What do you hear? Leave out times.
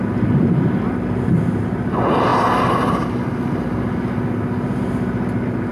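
Humpback whale blowing.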